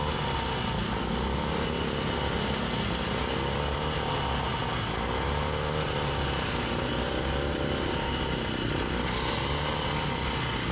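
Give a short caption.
Portable fire pump engine on a small fire truck running hard.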